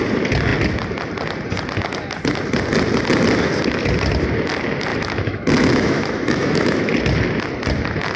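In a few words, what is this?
fireworks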